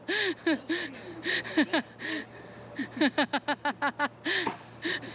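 A person laughing hard in quick, repeated bursts of 'ha' sounds that cut off abruptly near the end.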